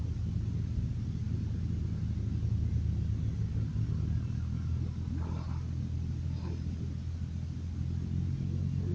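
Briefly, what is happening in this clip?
Steady low rumble of a motor running, even throughout.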